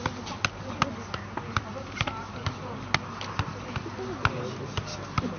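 A football being juggled with the feet: a steady run of sharp kicks on the ball, about two a second, with voices chattering in the background.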